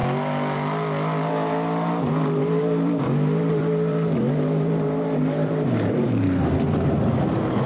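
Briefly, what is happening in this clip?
Lifted mud trucks' engines revving hard, the pitch rising and falling again and again as the trucks plow through mud and water on oversized tires.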